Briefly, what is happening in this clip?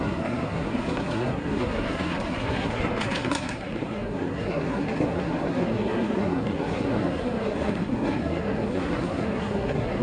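Memphis streetcar #553 running on its rails, heard from inside its wooden cabin: a steady rumble of wheels and motors.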